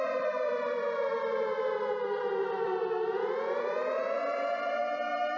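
Tornado warning siren sounding a held tone that slides down in pitch over about three seconds, then climbs back up and holds steady again.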